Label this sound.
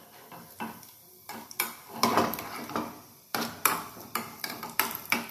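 spoon and pan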